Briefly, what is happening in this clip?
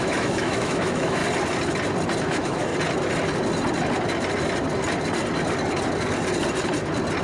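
Small narrow-gauge zoo train running steadily along its track: a continuous rumble of wheels on rail with many small rapid clicks.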